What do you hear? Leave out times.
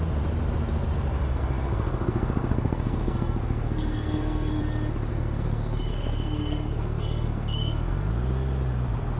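Kawasaki Z1000SX (Ninja 1000) inline-four engine running under the rider in city traffic, its pitch dipping and picking up again as the bike slows and pulls away.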